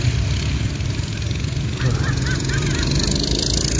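Several small minibike engines running as the bikes race around a dirt track, a steady low drone throughout. About halfway through there is a brief run of high honk-like calls, and a hiss rises near the end.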